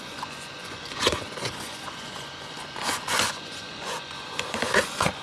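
Cardboard packaging handled: a small inner box slid out of its printed card sleeve, with scattered scrapes and light taps, and a few sharp clicks in the last second or so, the loudest of them.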